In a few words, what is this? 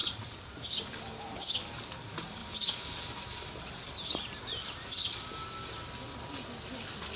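fodder rustling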